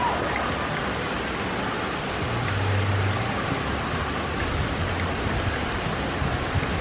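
Heavy rain falling steadily on wet concrete paving and a lawn: an even hiss of drops splashing.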